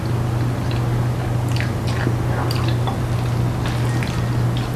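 Pasta being eaten: scattered soft clicks of a wooden fork and spoon against a ceramic bowl as the pasta is twirled, with chewing. A steady low hum runs underneath.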